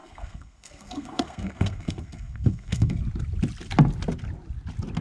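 Plastic kayak hull knocking and bumping, with reeds rustling and scraping along it as the kayak moves into the reed bed. The knocks and rustles are irregular, over a low rumble, with a sharper knock about four seconds in.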